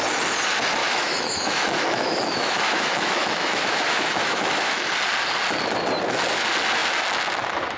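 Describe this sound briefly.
Fireworks display going off.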